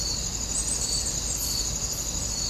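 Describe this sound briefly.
A steady chorus of insects shrilling.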